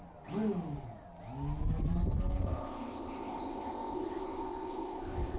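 Electric motor and propeller of a foam delta-wing RC plane being throttled: a few quick whines that rise and fall, then a steady whine held from about two and a half seconds in.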